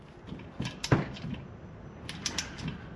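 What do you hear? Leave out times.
Scattered sharp metal clicks and clacks from a ratchet torque wrench and socket working the cylinder head bolts of a Royal Enfield 650 twin.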